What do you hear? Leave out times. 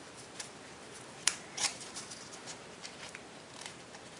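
Tissue foil origami paper crinkling and crackling as fingers pinch and crease it into folds: quiet, irregular clicks and crackles.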